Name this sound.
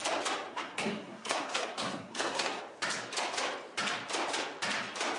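airsoft gun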